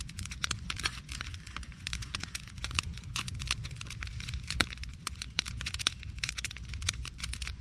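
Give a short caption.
Small wood campfire crackling, with frequent irregular pops and snaps over a steady low rumble.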